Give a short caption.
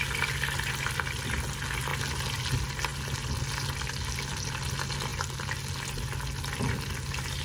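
Rolled cheesy chicken tacos frying in hot oil in a skillet, a steady sizzle.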